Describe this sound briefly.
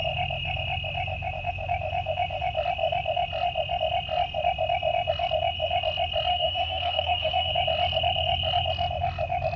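Night chorus of frogs trilling in fast pulses, breaking off briefly a few times, over a steady high-pitched chirring of crickets.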